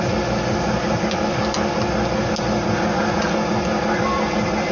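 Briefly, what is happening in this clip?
A steady low machine hum that does not change.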